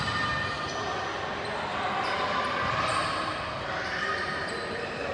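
Indistinct chatter of players and spectators, echoing around an indoor gymnasium.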